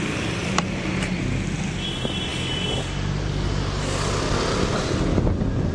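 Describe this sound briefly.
CFMoto NK400 motorcycle's parallel-twin engine running steadily while riding, under wind and road noise on the rider's microphone.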